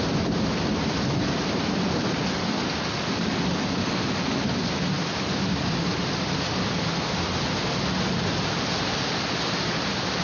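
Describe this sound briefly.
Steady rain with rolling thunder.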